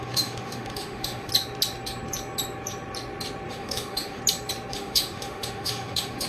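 Rapid, irregular clicking, about three or four clicks a second, as the treatment head is twisted on and off the 980 nm diode laser's fiber-optic handpiece. Under it runs a steady hum from the powered-on laser machine.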